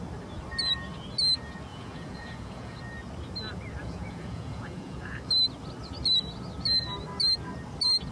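Killdeer giving short, sharp, high-pitched calls: two about half a second in, then a run of five from about five seconds in, over a faint outdoor background with softer birdsong.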